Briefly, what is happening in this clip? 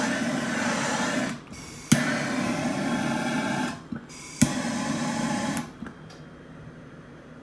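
Handheld gas torch fired in six short bursts. Each burst mostly starts with an igniter click.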